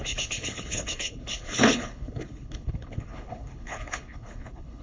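Paper stickers and a planner sheet being handled: soft rustling and light scratching with small ticks, busiest in the first two seconds with one louder crinkle just before the two-second mark.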